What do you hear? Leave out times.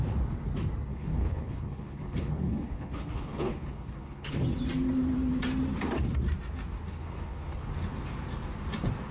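Inside a 1981 LHB GT6 tram on the move: a steady low rumble of the running gear on the rails.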